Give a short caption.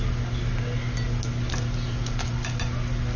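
Hands pressing and patting a nori-wrapped sushi roll on a plate to seal the dampened seam.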